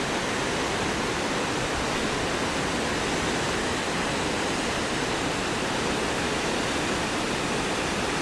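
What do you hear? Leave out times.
Li Phi waterfall on the Mekong: a big volume of whitewater pouring through rock channels, heard as a steady, even rushing noise.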